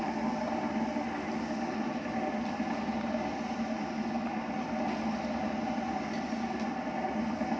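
Detergent powder mixer machine running, its rotating arms churning powder in the steel pan: a steady mechanical drone with a constant low hum.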